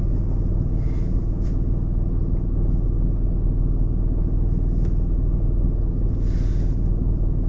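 Car engine idling while stopped, heard from inside the cabin as a steady low rumble, with a few faint brief noises over it.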